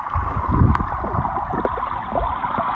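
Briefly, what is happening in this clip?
Flowing stream water heard with the microphone submerged: a steady, muffled rushing and gurgling with irregular low thumps from movement in the water.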